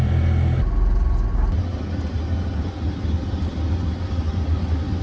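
Motorcycle rickshaw (Qingqi) engine running under way, heard from inside the passenger cabin: a steady low hum with road noise. The sound changes abruptly about half a second in.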